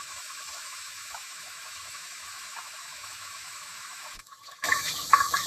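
Boondi, drops of gram-flour batter, sizzling in hot oil in a steel karahi. A faint hiss cuts out briefly about four seconds in, then comes back as a louder crackling sizzle.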